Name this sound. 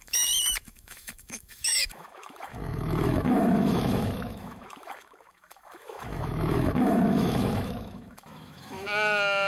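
tiger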